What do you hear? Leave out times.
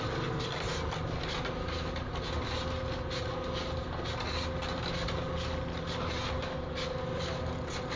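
Steel ribbon mixer with double spiral ribbons, driven by a three-phase gear motor, churning a heavy load of wet sand and soil: a steady motor hum under continuous gritty scraping of the material against the steel trough, with now and then a sharp knock. The loud scraping comes from the rough sand and soil, which holds debris and small stones.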